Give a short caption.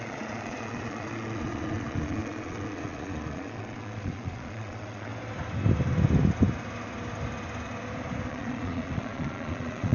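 Hitachi EX200-1 hydraulic excavator's diesel engine running steadily as it works, with irregular heavy thumps and knocks of soil and rocks.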